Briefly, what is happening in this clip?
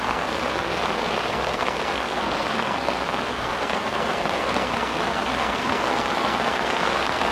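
Heavy rain pouring down steadily, growing gradually louder over the stretch as the downpour gets heavier.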